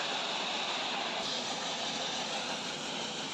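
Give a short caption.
Concrete road paving machine running.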